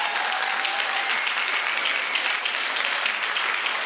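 Large audience applauding: dense, even clapping at a steady level.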